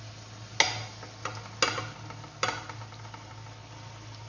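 Boiled mixed vegetables being tipped into a kadai of frying masala, with several sharp knocks against the pan in the first three seconds and a faint sizzle underneath.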